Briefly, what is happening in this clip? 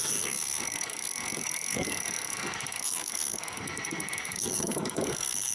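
Spinning reel being cranked to retrieve a hooked fish.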